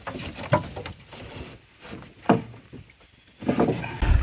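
Hoop net hauled up by its rope beside a metal boat: water splashing and dripping off the mesh, with scattered knocks. Near the end comes a clatter with a low thud as the net's hoops come against the boat's side.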